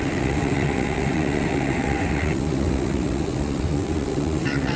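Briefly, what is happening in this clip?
Steady, loud industrial machinery rumble with a constant hum, with a few brief faint high-pitched squeals or distant voices over it.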